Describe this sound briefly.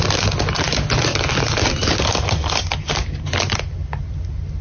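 Packaging crinkling and rustling as a small jewelry gift box and its wrapping are handled.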